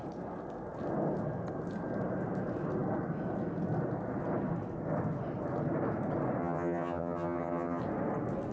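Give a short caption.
Jet roar of a Delta Airbus A220's Pratt & Whitney geared turbofans as the airliner flies overhead.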